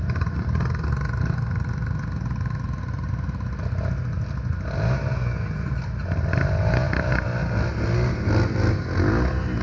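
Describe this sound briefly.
Dirt bike engines running and revving up and down on a rough trail.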